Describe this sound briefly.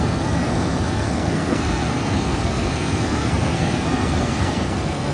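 Steady rushing of the river current below a dam, an even hiss with small swells in level.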